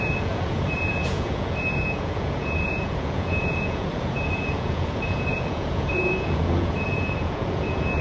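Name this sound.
backup alarm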